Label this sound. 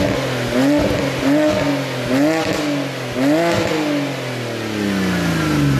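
car exhaust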